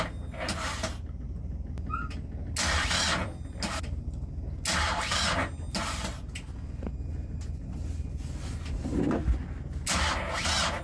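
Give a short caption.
Catamaran's port inboard engine being cranked by its starter in repeated short bursts over a steady low rumble, never catching: the engine will not fire.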